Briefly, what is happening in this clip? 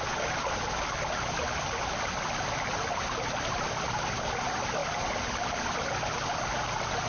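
Shallow stream water trickling steadily.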